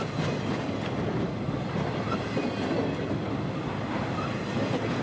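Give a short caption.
Empty intermodal flatcars of a freight train rolling past: a loud, steady rumble and clatter of steel wheels on the rails.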